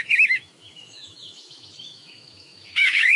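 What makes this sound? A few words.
bird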